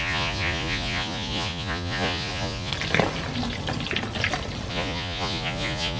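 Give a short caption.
Pieces of fish frying in hot oil in a wok, sizzling and crackling steadily, with a metal spatula turning them against the pan.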